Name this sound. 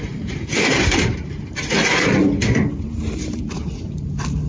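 footsteps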